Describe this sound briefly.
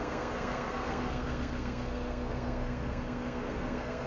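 A heavy rotator tow truck's diesel engine idling steadily. Now and then steel shackles clank sharply as they are handled in its side compartment.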